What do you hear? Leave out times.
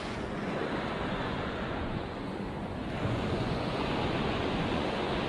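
Surf breaking and washing up a sandy beach.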